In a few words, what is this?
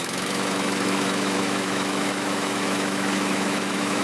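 lawn mower engine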